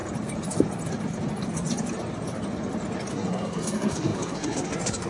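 Miniature steam train running along its track, a steady rumble heard from a riding car, with a single sharp click just under a second in.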